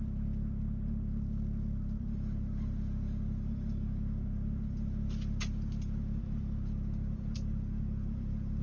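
A steady low mechanical hum, with a few light sharp clicks a little past halfway.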